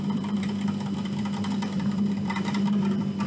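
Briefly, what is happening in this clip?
A steady low electrical hum.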